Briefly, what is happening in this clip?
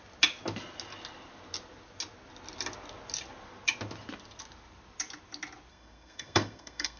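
Irregular metal clicks and clinks of a hand tool working the screws of a 1977 Harley-Davidson Sportster Ironhead engine's aluminium cam cover as they are tightened by hand.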